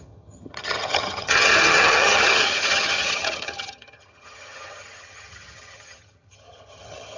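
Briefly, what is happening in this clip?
Dry feed poured from a bucket into a metal trough.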